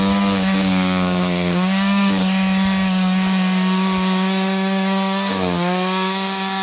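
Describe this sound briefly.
Echo CS-620P two-stroke chainsaw cutting firewood: it runs at high revs with the pitch dipping again and again under load.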